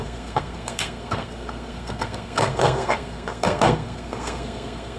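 A handful of sharp plastic clicks and knocks, the loudest two about halfway through, as the netbook's battery pack is unclipped and pulled from its plastic case and set down on a table.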